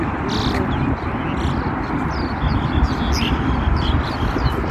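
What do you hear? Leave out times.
Many small birds chirping in an irregular chatter of short high calls, over a steady low background rumble.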